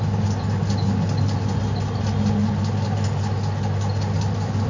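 Hot-air rework station running with its blower on: a steady low electrical hum under an even airy hiss.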